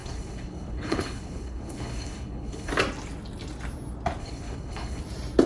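Sauce-coated brisket burnt ends being tossed by hand in an aluminium foil pan: short, wet squelches, about six of them spaced a second or so apart, the loudest two in quick succession near the end.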